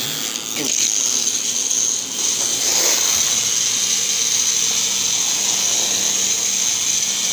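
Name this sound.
toy motor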